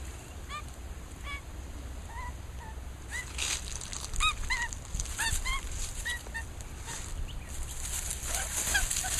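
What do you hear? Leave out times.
Australian magpie giving short calls over and over, with scuffling in dry leaf litter and bark mulch as it tussles with a Jack Russell terrier.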